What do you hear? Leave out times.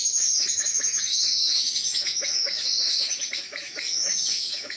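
Insects, crickets or similar, trilling steadily at a high pitch with a fast pulsing, mixed with a few bird chirps.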